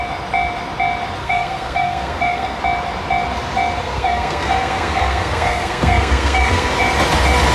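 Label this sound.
crossing bell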